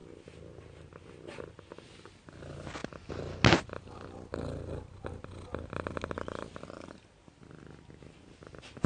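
Domestic cat purring close to the microphone, a steady rough pulsing hum. About three and a half seconds in, a sharp loud bump.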